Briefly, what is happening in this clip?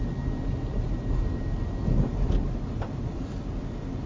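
Road, wind and engine noise heard inside a 2006 Honda Accord automatic on the move.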